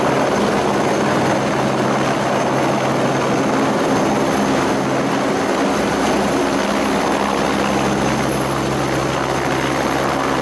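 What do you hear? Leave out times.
Light turbine helicopter hovering and setting down on a helipad, its main rotor and engine running loud and steady.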